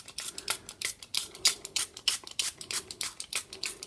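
Small fine-mist spray bottle pumped rapidly, about five short spritzes a second, wetting the painted tag so the paint will run.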